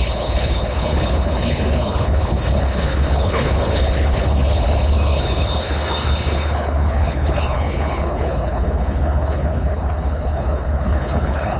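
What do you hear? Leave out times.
BNSF intermodal freight train rolling along the track: a steady low rumble of the cars with high-pitched steel wheels squealing against the rails, several squeals overlapping and coming and going.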